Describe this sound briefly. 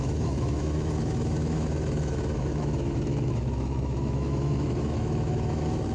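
Motorcycle engine running at low road speed.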